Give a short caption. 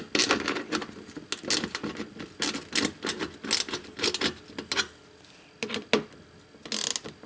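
Socket ratchet wrench clicking in quick runs of strokes as bolts are backed out.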